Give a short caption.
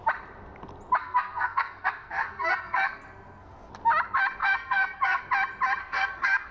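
A hunter's turkey call run in series of loud, sharp hen yelps to strike up a gobbler: three spaced notes.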